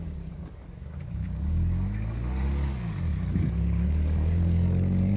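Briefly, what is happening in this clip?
Škoda Felicia's engine revving up and down in repeated rising and falling surges as the car slides on snow-covered ice.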